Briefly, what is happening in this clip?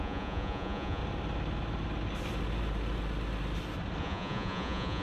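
Diesel engine of a Hino tractor unit pulling a chip trailer, running steadily under way with road and wind noise. The engine pitch drifts gently up and down with speed.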